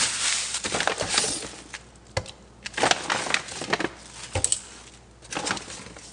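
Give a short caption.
A plastic grocery bag rustling and crinkling as items are pulled out of it, with knocks of packages and a plastic cup being set down on a stone countertop.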